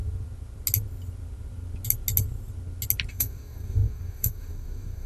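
Computer mouse clicking about eight times at an irregular pace, some clicks in quick pairs, over a low steady hum.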